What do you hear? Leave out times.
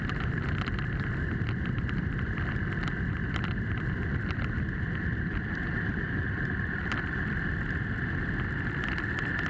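Steady driving noise of a vehicle on the move: engine and tyre drone with some wind on the microphone, heard from a camera mounted on the vehicle.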